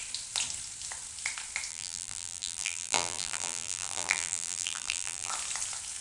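Hot mustard oil sizzling and crackling with cumin seeds and two freshly added green chillies in a kadai. A metal spatula stirs them against the pan.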